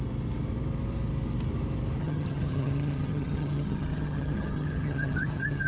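ATV engine running steadily while the quad is under way, with a brief wavering whistle-like tone near the end.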